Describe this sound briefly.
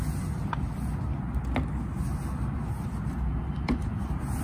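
Water trickling and pouring.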